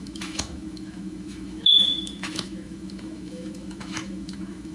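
Tarot cards being dealt onto a cloth-covered table: soft slaps and slides of the cards. A single sharp, bright clink rings out about two seconds in and fades quickly, over a steady low hum.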